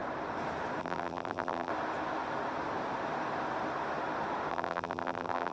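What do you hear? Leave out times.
Steady engine and road noise of a Hino Profia heavy truck driving at an even speed.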